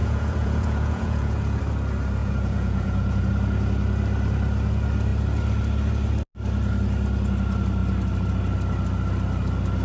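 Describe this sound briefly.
A motor vehicle's engine running steadily at low speed, a deep even hum.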